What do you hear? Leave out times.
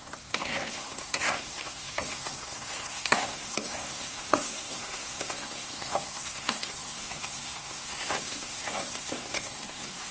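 Kabau beans frying in hot oil in a wok with a steady sizzle. A spatula scrapes and clacks against the pan at irregular intervals as the pieces are stirred.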